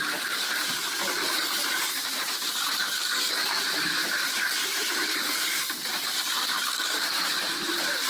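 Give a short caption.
Tamiya Mini 4WD car on an AR chassis running on a plastic slot-lane track.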